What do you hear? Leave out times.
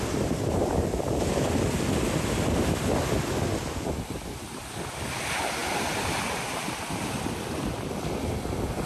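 Sea waves surging and breaking on a rocky shore, with wind buffeting the microphone.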